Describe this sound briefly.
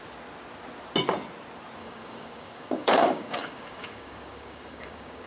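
Metal engine parts and hand tools clinking and knocking on a metal workbench while a piston is handled.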